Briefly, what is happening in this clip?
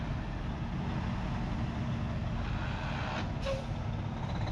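Diesel engine of a 2004 Mack CL733 truck idling steadily.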